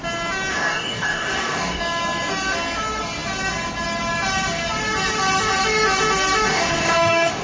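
A tour bus's basuri telolet horn plays a long tune of short notes that step up and down in pitch, several a second. It starts just after the opening and cuts off sharply near the end.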